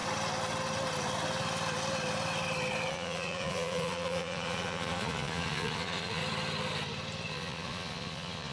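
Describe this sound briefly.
The small engine of an MTD 750 power weeder (rotary tiller) running steadily under load while its tines dig through the soil.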